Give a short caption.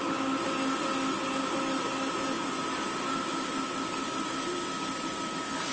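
CNC lathe machining inside a metal cylinder with a small collet-held cutting tool.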